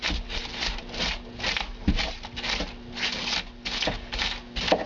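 Rigid extruded polystyrene foam being scraped and carved by hand: a rhythmic scratching of about three strokes a second.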